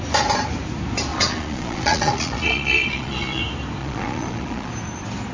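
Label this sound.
ladle and wok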